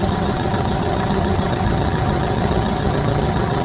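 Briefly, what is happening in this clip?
Steady hum of an engine idling.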